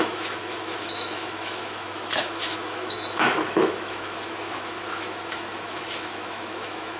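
A frying pan handled on a glass induction hob: a few knocks and clicks, the loudest two close together about three and a half seconds in. Two short high beeps from the hob's touch controls, over a steady low hum.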